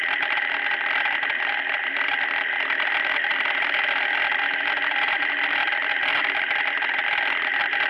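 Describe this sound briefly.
Motorcycle engine running steadily at cruising speed, mixed with wind and road noise.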